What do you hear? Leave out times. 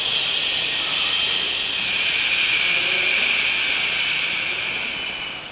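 A person's long, steady hissing exhale, the breath out cued for pressing the first abdominal massage point.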